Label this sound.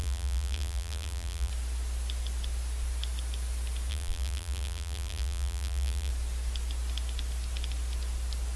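smartphone tapping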